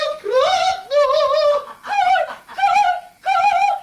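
A high voice singing opera-style: about six short held notes, each with a wide, wavering vibrato, separated by brief breaks.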